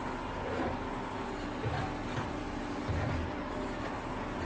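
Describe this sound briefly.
Small DC hobby motors of a cardboard model combine harvester running with a steady hum.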